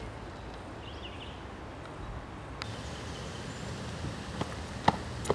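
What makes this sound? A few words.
birds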